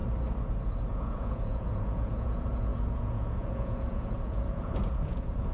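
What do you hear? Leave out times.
Semi-truck driving at highway speed, heard from inside the cab: a steady engine drone and road rumble, with a faint tone that slowly drops in pitch and a couple of brief clicks.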